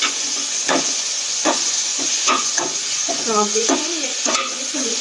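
Diced pumpkin frying in oil on high flame in a non-stick kadhai: a steady sizzle, with a steel slotted spatula scraping and knocking against the pan every second or so as the pieces are stirred and tossed to crisp them.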